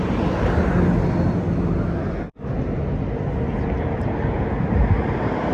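Road traffic noise dominated by a city bus passing close by, its engine humming low over tyre and road noise. The sound cuts out briefly about two and a half seconds in.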